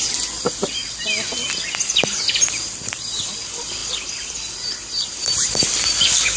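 Outdoor ambience of faint, short bird chirps over a steady high hiss, with scattered sharp clicks and taps that grow busier in the last two seconds.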